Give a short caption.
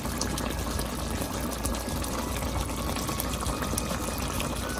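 Pork estofado in a soy-sauce and pineapple-juice sauce simmering in the pan.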